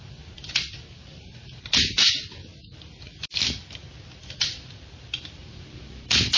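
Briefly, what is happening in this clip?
Spring-powered, slide-action Lego brick pistol being racked and fired over and over.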